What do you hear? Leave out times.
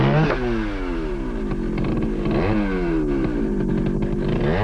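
Two-stroke chainsaw cutting into a hickory log, revving high while it bites and dropping back several times between passes.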